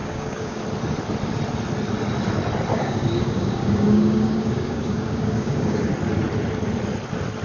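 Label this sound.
street traffic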